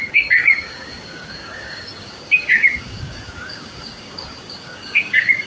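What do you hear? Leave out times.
Red-vented bulbul calling.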